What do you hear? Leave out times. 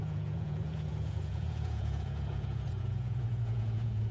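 A diesel dump truck's engine runs steadily while the loaded bed tips its soil, its pitch shifting a few times.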